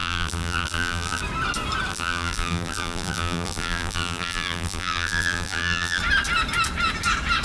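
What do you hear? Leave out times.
A flock of water birds calling.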